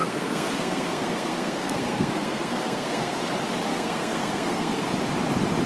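Ocean surf breaking and washing up onto a sandy beach: a steady rushing wash of water.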